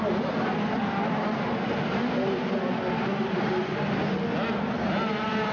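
Several 80cc two-stroke mini motocross bikes revving hard and changing pitch as they race around a dirt track, over a steady din of voices.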